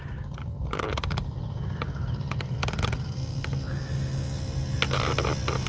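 A small moped engine running steadily, getting louder near the end. Scattered clicks and scrapes come from a handheld camera being jostled.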